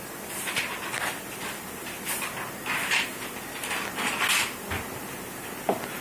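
Paper rustling as it is handled, in short scrapes every second or so, with one sharper knock about four and a half seconds in.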